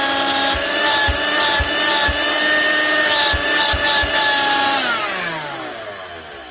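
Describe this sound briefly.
A 1990s Dirt Devil Handy Zip corded hand vacuum is switched on and its motor runs with a steady whine. The hose is fitted directly to the impeller inlet and the brush-bar belt is removed.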